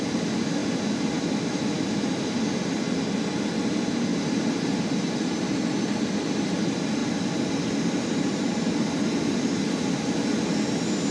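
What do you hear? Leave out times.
Cabin noise inside a Boeing 737 on final approach: the steady rush of airflow and the jet engines at approach power.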